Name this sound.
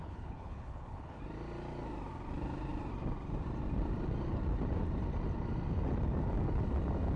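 motorcycle engine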